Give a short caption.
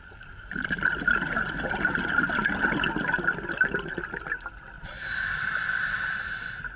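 A scuba diver breathing through a regulator underwater.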